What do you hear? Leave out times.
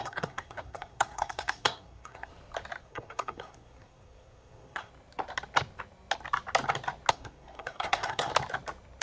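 Typing on a computer keyboard in bursts of quick keystrokes with short pauses between words.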